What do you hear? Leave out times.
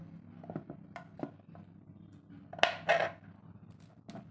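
A blade scraping the skin off a white radish (mooli) against a plastic chopping board, in irregular short strokes.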